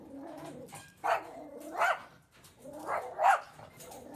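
Dog barking: a run of four loud barks with lower growly noises between them.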